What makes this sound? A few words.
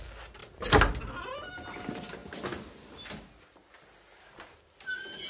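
lift gate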